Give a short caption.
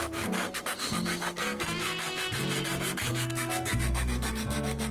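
Sandpaper rubbed in quick back-and-forth strokes along the sole edge of a welted leather shoe, smoothing the freshly trimmed rubber half sole and leather sole.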